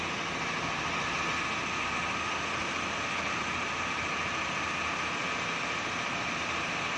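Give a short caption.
Steady running noise inside a Hino AK3HR bus on the move: the diesel engine drones under a constant haze of road and wind noise, with no change in pace.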